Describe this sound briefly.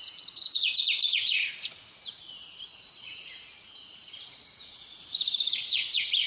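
A small songbird singing.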